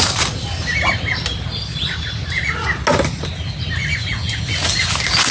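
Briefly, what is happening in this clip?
Water apple branches rustling with sharp snaps as fruit is pulled off by hand, about half a dozen times, with faint short bird chirps repeating in the background.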